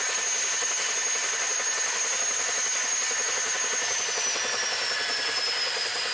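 Boeing CH-47 Chinook tandem-rotor helicopter running on the ground, rotors turning: a loud rush with a rapid rhythmic blade chop under the high whine of its twin turboshaft engines. The whine begins to fall in pitch a little over halfway through.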